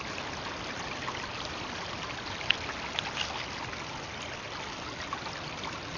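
Muddy floodwater running in a shallow stream over the forest floor: a steady rushing of water, with a few brief ticks about halfway through.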